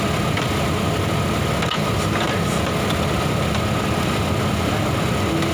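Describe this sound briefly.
Engine idling steadily, with a few light clicks of hand tools.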